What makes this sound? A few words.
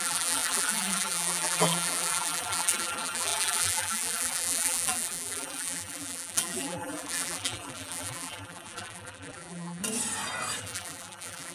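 sizzling water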